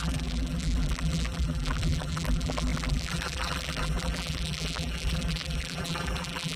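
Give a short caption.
Bacon, potatoes and eggs frying in a cast iron Dutch oven over a campfire: a steady sizzle with scattered crackles, and a wooden spoon stirring through the food at times.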